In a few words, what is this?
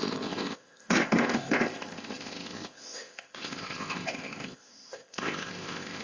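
human voice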